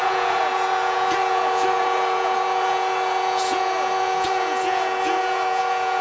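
Arena goal horn sounding a steady chord of held tones over a cheering crowd, signalling a home-team goal.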